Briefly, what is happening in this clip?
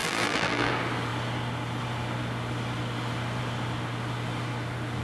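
Elevating observatory dome floor's drive starting up.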